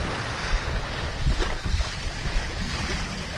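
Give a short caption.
Wind buffeting the microphone over the rush and slap of water under a kiteboard riding across choppy water, in a steady loud noise with frequent irregular thumps.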